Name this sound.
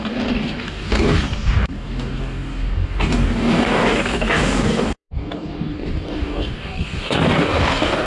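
voices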